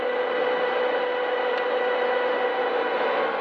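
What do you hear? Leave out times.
Rally car's engine and drivetrain running at a steady speed, a constant drone with a whine that holds one pitch, heard from inside the stripped cabin.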